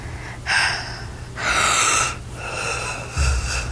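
A woman yawning: a short breath in, then a long, loud breathy yawn about two seconds in that trails off into a quieter, drawn-out breath near the end.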